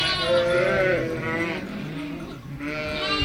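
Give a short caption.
A flock of ewes and young lambs bleating, with many overlapping calls one after another.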